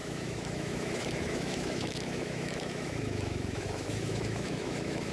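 Suzuki Address 110 scooter's engine running under way, steady, with wind buffeting the microphone.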